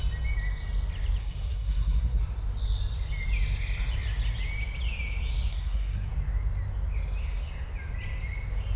Siemianowice, Miejski park, ambience /w distant city traffic
(Sony PCM D50, DPA4060)